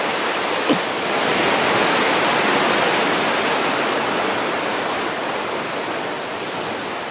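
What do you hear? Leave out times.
Ocean surf breaking and washing over the shore, a steady rushing noise.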